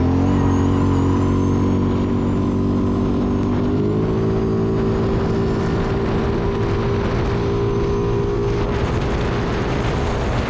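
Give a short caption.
Kawasaki Brute Force 750's V-twin engine pulling hard at speed, with wind rushing over the microphone.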